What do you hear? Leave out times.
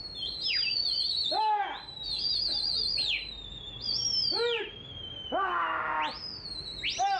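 Shrill whistling: a high held whistle with a wavering pitch, overlaid by repeated swooping whistles that rise and fall.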